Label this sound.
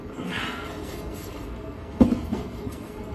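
metal knocks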